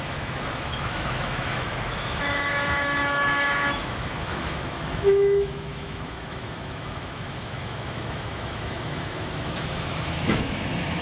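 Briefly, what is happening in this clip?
Diesel semi-trucks hauling shipping containers running past on the road.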